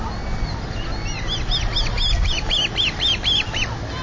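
Osprey calling: a quick series of about nine high, whistled chirps, three or four a second, starting about a second in and stopping just before the end, over a steady low rumble.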